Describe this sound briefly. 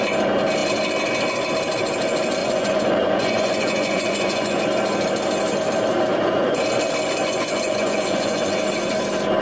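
An old lathe turns an aluminium alloy wheel while a radius turning tool skims its face: a steady machining hum under a high scraping hiss.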